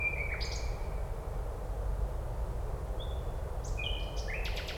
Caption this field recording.
park ambience with a quite elaborated nightingale, distant traffic noise, (Sony PCM D50, DPA4060)